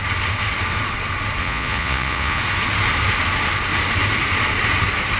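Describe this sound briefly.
Car driving at steady highway speed: an even rumble of tyre and road noise with wind hiss.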